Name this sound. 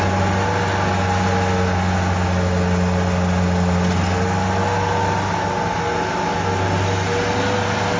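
skid steer engine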